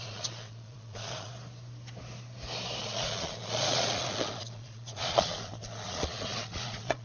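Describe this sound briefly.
A person breathing close to the microphone in soft noisy swells, over a steady low hum.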